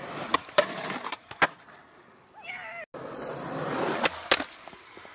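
Skateboard wheels rolling on asphalt, growing louder as the board approaches, then sharp clacks of the board popping and striking the ledge and ground. This happens twice.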